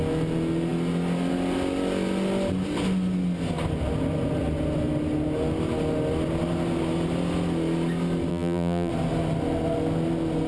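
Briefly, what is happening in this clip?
Geely Panda race car engine heard from inside the cockpit, running hard at steady high revs.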